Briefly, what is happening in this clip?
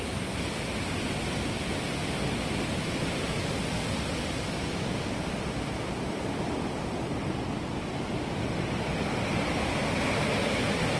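Floodwater of the Kosi River rushing through the open barrage gates, a loud, steady rush of water.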